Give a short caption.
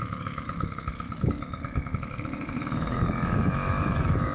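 Suzuki LT50 quad's small two-stroke engine running as it is ridden, the revs rising and falling.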